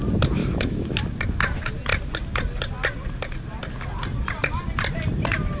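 Many sharp hand claps from several people at the foot of El Castillo's stone stairway, at an uneven rate of several a second. Each clap comes back off the steps as a short chirping echo, over the low murmur of a crowd.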